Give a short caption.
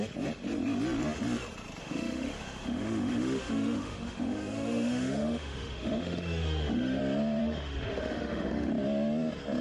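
Off-road dirt bike engine running under throttle over a rough trail.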